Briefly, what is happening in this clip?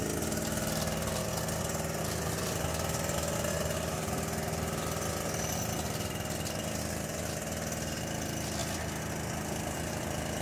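Small gasoline engine running steadily, with a wavering higher note that rises and falls now and then.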